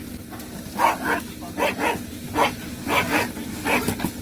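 A small dog barking in a run of short barks, about two a second, beginning about a second in.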